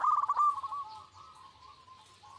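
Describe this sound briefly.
Zebra dove (perkutut) singing.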